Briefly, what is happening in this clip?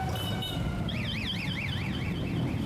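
A procession of motorcycles, mostly Harley-Davidson V-twin touring bikes, rumbling steadily past.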